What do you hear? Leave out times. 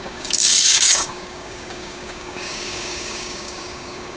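A hand grabbing and shifting a metal desk-lamp shade on its boom arm: a few light clicks.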